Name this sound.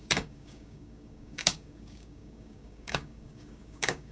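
trading cards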